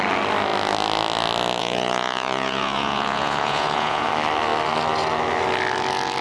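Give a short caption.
Several 450cc flat-track motorcycles racing, their engines running hard and rising and falling in pitch as they accelerate and ease off, with bikes overlapping one another.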